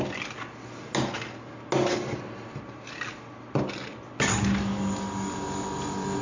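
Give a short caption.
Flat metal spatulas scraping and tapping on a steel ice cream cold plate as the ice cream base is chopped, mixed and spread thin: many sharp clicks and scrapes.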